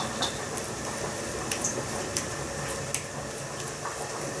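Soft squishing of raw minced meat being rolled into a ball between the palms, with a few faint light clicks over a steady background hiss.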